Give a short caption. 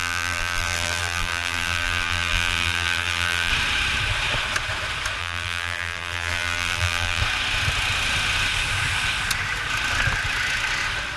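Go-kart engine running hard under racing throttle, heard from on board.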